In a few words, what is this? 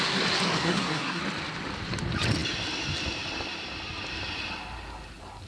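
drone engine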